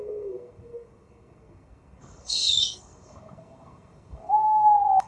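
Eurasian eagle-owl hooting: a low hoot right at the start. About two seconds in comes a short, harsh hissing screech, and near the end a louder, higher drawn-out call that cuts off with a sharp click.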